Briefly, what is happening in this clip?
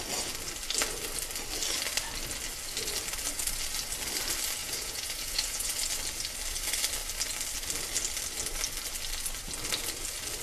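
Potato samosa patties frying in hot ghee and olive oil in a frying pan: a steady sizzle with scattered small crackles.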